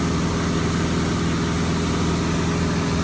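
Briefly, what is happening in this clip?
Varga Kachina single-engine light aircraft's piston engine and propeller droning steadily in cruise flight, heard from inside the cockpit.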